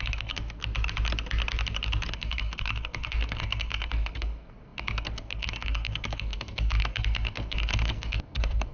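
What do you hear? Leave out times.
Typing on a Logitech G715 wireless mechanical keyboard with GX Red linear switches and PBT keycaps: a quick, steady stream of key clacks.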